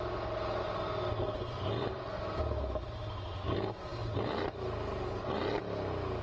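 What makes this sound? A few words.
car exhaust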